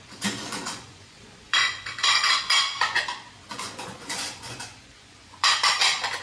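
Dishes clinking and clattering at a kitchen sink as they are washed and stacked into a dish rack, in several short bursts of rattling with quiet gaps between them.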